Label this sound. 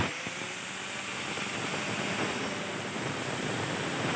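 angle grinder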